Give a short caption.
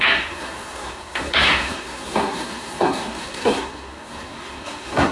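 Pool shot on a coin-op-style home table: the cue tip strikes the cue ball.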